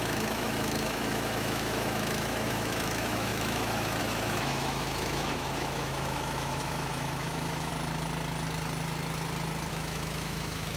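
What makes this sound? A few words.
snowblower engine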